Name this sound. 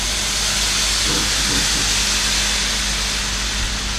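steam locomotive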